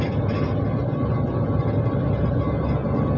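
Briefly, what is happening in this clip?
Loaded lorry's diesel engine running under way, heard from inside the cab with road rumble.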